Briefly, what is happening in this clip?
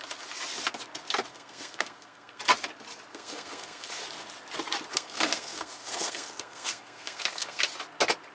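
Handling noises: two small clicks.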